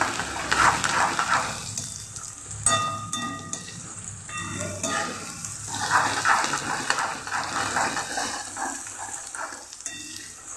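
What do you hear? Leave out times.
Chopped green onions and garlic sizzling in hot oil in a metal kadai, being sautéed until soft, with a metal spatula scraping and stirring against the pan in spells.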